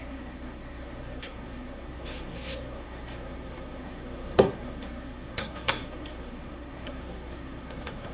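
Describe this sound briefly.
Scattered clicks and knocks of tools being set down and picked up on a workbench over a steady low hum.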